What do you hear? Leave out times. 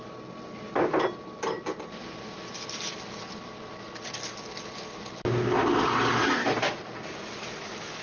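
Kitchen pan and bowl noises at a stainless steel sauté pan.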